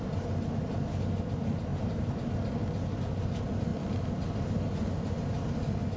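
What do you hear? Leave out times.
Class 17 Clayton diesel locomotive running steadily, heard from inside its cab as it moves along the line.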